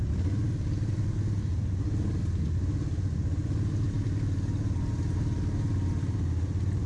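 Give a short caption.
Kawasaki KVF 750 Brute Force quad's V-twin engine running steadily at low revs under load in mud.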